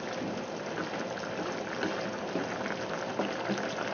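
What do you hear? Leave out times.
Chicken pieces simmering in broth in a non-stick frying pan, a steady bubbling hiss, while a wooden spatula stirs them with soft scrapes and light knocks against the pan. A faint steady hum sits underneath.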